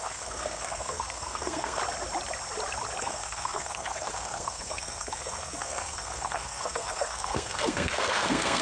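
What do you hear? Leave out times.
A person wading through a shallow stream, water sloshing and splashing around the legs with small irregular splashes.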